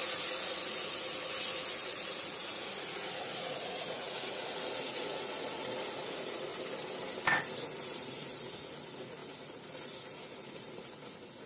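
Hot sugar syrup being poured into a pot of roasted flour for halva, sizzling while a whisk stirs the mixture in the steel pot. The hiss slowly fades, with a single metal clink about seven and a half seconds in.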